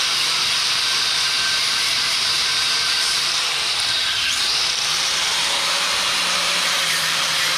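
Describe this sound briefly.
Electric angle grinder with a sanding disc grinding a thick steel chain link flat: a steady motor hum under a loud grinding hiss, the motor note dipping briefly several times.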